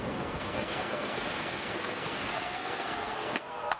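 Loud, even roar of noise following an explosion on a city street, as the blast's debris and dust come down, with two sharp cracks near the end.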